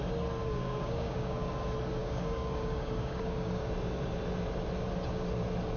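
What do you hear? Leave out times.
A heavy work machine's engine running steadily.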